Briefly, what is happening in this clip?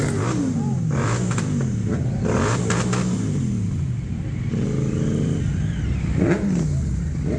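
Several superbike engines being revved together, their overlapping pitches climbing and dropping with repeated throttle blips.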